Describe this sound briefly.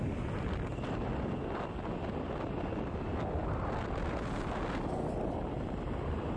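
Wind rushing over the microphone of a moving motorcycle, a loud steady rumble, with the bike's engine running underneath.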